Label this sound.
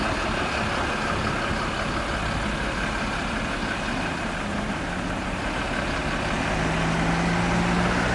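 bus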